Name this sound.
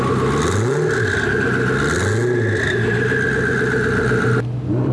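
car engine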